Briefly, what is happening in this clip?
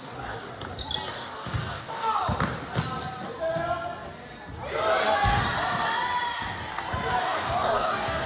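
Basketball bouncing on a hardwood gym floor during play, with indistinct voices calling out, all echoing in a large gymnasium.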